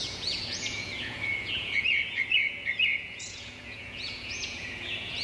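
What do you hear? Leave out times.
A chorus of small songbirds chirping and twittering, many quick calls overlapping.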